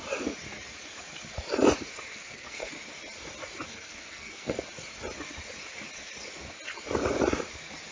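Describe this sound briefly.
Eating sounds of bibim naengmyeon and grilled brisket: chewing and slurping of cold noodles, as scattered short noises over a steady hiss.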